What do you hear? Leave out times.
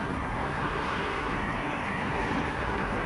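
Distant road traffic.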